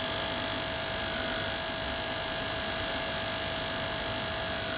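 Steady electrical mains hum with a few faint steady tones above it, from a 1966 Philco valve television chassis standing powered up.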